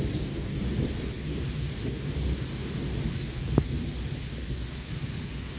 Sound effects > Natural elements and explosions
THUN-Samsung Galaxy Smartphone Lighting, Rippling, Distant, CU Thunder Boom Nicholas Judy TDC
Distant lighting rippling and close perspective thunder booms.